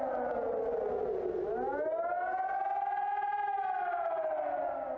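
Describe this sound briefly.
German civil-defence warning siren wailing. Its pitch climbs, sinks slowly, climbs again and sinks again: two slow rise-and-fall sweeps.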